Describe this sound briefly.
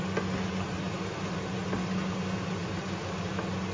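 Tomato-sauced seafood noodles sizzling in a frying pan while being stirred with a wooden spatula, with a few light taps of the spatula on the pan. A steady low hum runs underneath.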